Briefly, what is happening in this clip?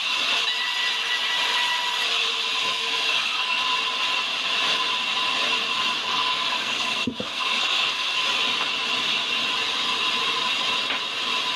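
Sawmill log band saw running and cutting through a salam hardwood log: a steady, loud hiss with a high whine.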